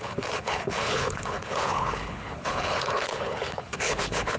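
Large kitchen knife cutting through a crisp fried paratha on a wooden chopping board: a rasping scrape of the blade through the crust with many short clicks and knocks of the knife on the board.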